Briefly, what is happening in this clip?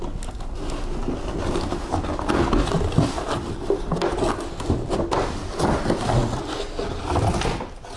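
Cardboard packaging being handled and opened: scattered knocks and taps.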